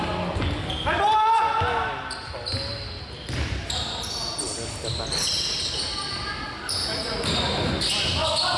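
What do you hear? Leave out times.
Basketball being bounced on a wooden court, with voices calling out over it, echoing in a large sports hall.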